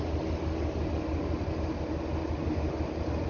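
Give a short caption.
Steady drone of a ship under way: a continuous engine and machinery hum over the rush of water along the hull.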